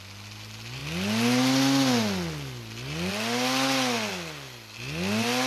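Small electric motor driving a propeller, its hum and the whoosh of the blades speeding up about half a second in, then falling and rising in pitch about every two seconds.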